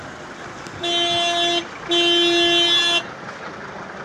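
A vehicle horn honks twice over steady street-traffic noise: a blast of just under a second, then after a short gap a louder one of about a second, each held at one steady pitch.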